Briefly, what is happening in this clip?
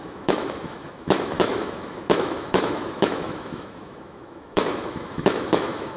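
100-shot firework cake (Sunshine King Crown) firing shot after shot.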